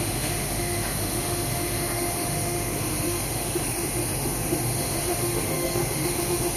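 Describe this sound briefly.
Indesit front-loading washing machine running a wash, with a steady motor hum and drum noise as it turns the laundry.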